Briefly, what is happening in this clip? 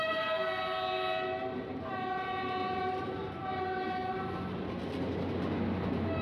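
Philippine National Railways commuter train's horn sounding three long blasts, each a chord of several steady tones.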